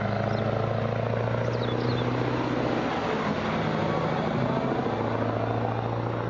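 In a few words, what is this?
truck engine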